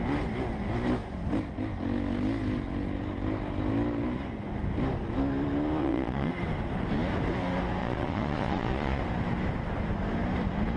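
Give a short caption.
Suzuki motocross bike's engine heard from on board, its revs climbing and dropping again and again as the rider accelerates, shifts and backs off along a dirt track.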